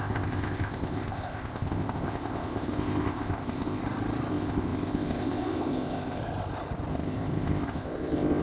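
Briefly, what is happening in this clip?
Dirt bike engine running at low speed close to the microphone.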